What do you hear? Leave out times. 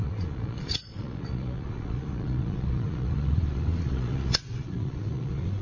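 Zippo windproof lighter's hinged lid flipped open with a sharp metallic click that rings briefly.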